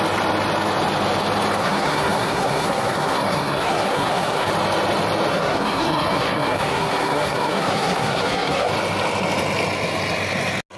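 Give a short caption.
Sonalika DI 750 tractor's diesel engine and rotavator working the soil, a loud steady churning run.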